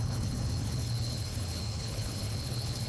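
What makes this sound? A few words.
owl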